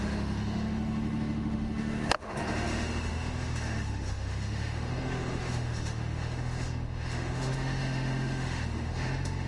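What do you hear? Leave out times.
Lifted Toyota 4Runner's engine revving up and down unevenly as it crawls over boulders.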